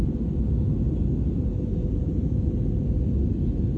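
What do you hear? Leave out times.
Jet airliner cabin noise heard at the window seat: a loud, steady rumble of engines and airflow with a faint steady hum on top.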